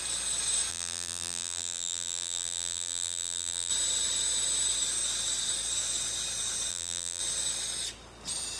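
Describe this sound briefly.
Battery-powered surgical drill spinning a bone reamer down over a guide post on the femoral head, cutting the top of the head.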